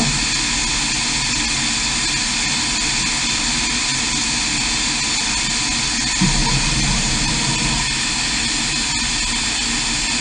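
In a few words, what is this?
CNC machine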